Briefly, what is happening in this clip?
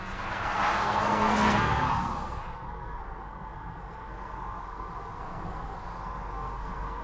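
Audi S4's turbocharged 3.0-litre V6 engine and tyres as the car drives past at speed.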